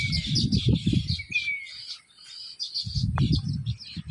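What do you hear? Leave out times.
A flock of small birds chirping and chattering in a dense chorus, with a short falling whistle now and then.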